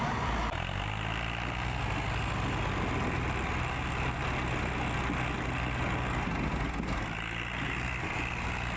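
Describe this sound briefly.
Swaraj tractor's three-cylinder diesel engine labouring under heavy load while pulling a stuck, log-laden trolley out of a deep hole.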